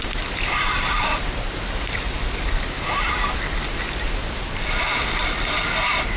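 Small waves lapping against a plastic kayak hull in soft, faint splashes every second or two, with a few faint clicks just after the start.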